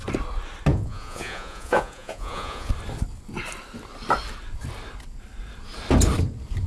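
Dry black locust firewood rounds knocking against each other and thudding down as they are pulled from a pickup bed and tossed out. The knocks are separate and irregular, about one a second, with the loudest cluster near the end.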